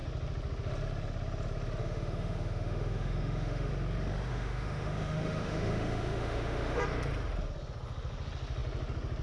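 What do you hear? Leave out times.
Motorcycle engine running under way, its revs rising and falling as it accelerates and eases off.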